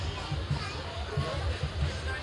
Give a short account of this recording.
On January 28th, 2017 began the Chinese New Year, the year of the Rooster. Which is always celebrated in The Hague's Chinatown. Binaural Recording